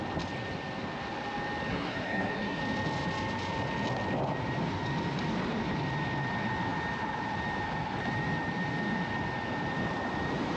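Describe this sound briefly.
Kaabo Wolf King GT dual-motor 72 V electric scooter riding along: heavy wind rush on the microphone over a steady high whine from the motors.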